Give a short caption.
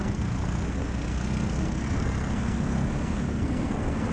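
Racing go-kart's small engine running at speed under a steady rushing noise.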